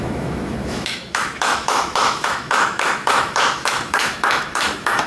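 A single pair of hands clapping at a steady, even pace, about fifteen claps at three to four a second, starting about a second in and stopping just before the end.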